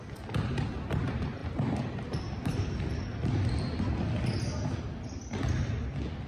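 Basketball game sounds in a large, echoing sports hall: a ball bouncing on the court and a run of players' footsteps, with several short high squeaks of shoes on the floor.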